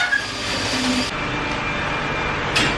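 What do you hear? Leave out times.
Minivan engine running as the van pulls slowly into a garage, a steady hum under a broad hiss.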